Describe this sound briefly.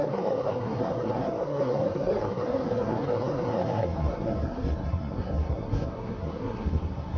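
F-16 fighter's jet engine heard from inside the cockpit during the takeoff run and climb-out.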